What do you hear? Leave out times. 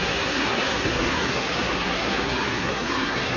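Steady rain falling on wet pavement and puddles, with cars driving by on the wet road, their tyres hissing.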